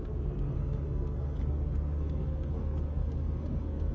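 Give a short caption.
Toyota sedan engine and road rumble heard from inside the cabin while driving.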